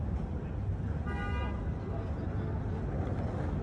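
A single short car horn toot about a second in, over a steady rumble of street traffic.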